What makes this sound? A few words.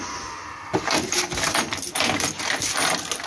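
chain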